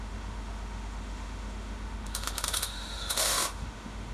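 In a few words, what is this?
engine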